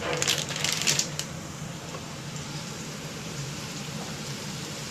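A plastic bag of rice noodles crinkles for about a second, then chopped onion frying in oil in a pan sizzles steadily.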